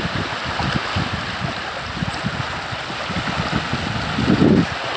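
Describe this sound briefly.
Creek in flood, running high and fast: a steady rush of water.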